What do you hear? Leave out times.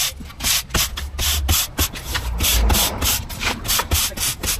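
Stiff broom sweeping sand across a driveway to re-sand the joints, a run of short, irregular scraping strokes.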